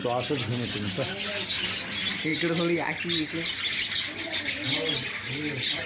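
Birds chirping continuously in the background, with people's voices talking intermittently over them.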